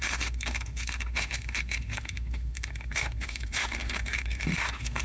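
Foil trading-card pack wrapper being torn open and crinkled by hand: a dense run of short crackles, with a few sharper, louder ones past the middle.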